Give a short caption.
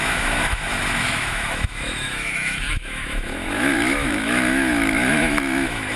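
Dirt bike engine revving up and dropping back over and over as it is ridden around a motocross track, with wind rush on the helmet-mounted microphone.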